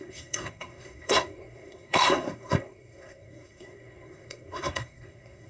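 Kitchen dishes and utensils clinking and knocking: a few separate sharp knocks, the two loudest about a second and a half and two seconds in.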